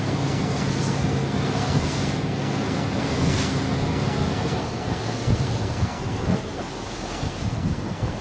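Small boat's outboard motor running steadily under way, with wind buffeting the microphone and water rushing past the hull. The engine hum gets quieter in the second half.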